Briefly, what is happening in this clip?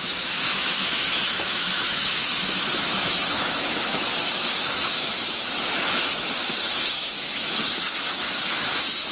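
Steady rushing noise of a moving steam-hauled train, heard through an open carriage window: wheels on the track and air rushing past.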